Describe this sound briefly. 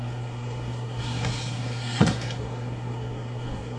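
Hands fitting coax cables and a duplexer into a hard plastic Pelican case: four sharp knocks and clicks.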